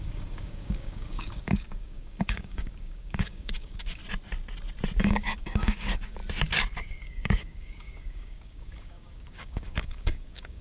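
Paddling a small wooden boat: irregular knocks and splashes of paddles against the hull and the water, the loudest about halfway, over a low rumble of water and wind.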